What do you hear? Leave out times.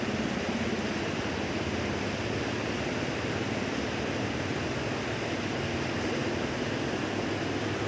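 Steady rushing of a shallow mountain river running over boulders.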